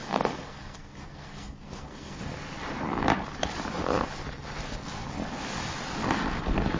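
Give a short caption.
Soapy black car-wash sponge squeezed by hand again and again: wet squelching and crackling of shampoo foam in uneven swells.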